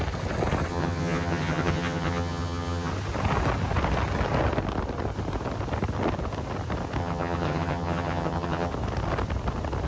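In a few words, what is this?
outboard motor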